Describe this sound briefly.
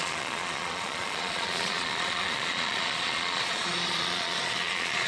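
Steady mechanical drone like a distant engine or motor.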